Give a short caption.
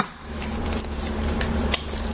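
Tarot cards being shuffled and handled by hand: irregular swishes, slaps and clicks of the cards, over a steady low room hum.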